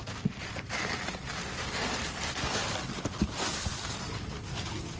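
Packing paper rustling and crinkling as hands dig through crumpled paper and brown honeycomb kraft wrap in a cardboard box and lift out a wrapped item, with small crackles and taps among the rustle.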